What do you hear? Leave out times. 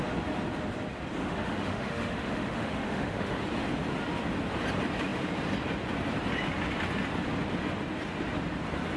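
Freight train cars rolling past: a steady, loud noise of steel wheels running on the rails.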